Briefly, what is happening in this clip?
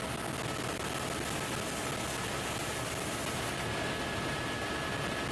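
Helicopter engine and rotor noise heard inside the cabin.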